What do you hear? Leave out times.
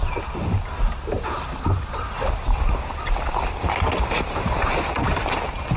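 Wind rumbling on the camera microphone on the deck of a bass boat, with scattered sharp knocks and clunks from handling a landed bass.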